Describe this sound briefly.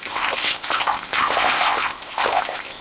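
Shallow muddy water sloshing and splashing irregularly as a person wades and works in it, with a few short swishes and small knocks.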